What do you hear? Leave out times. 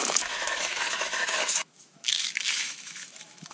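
Whole coffee beans poured into a clear plastic grinder hopper.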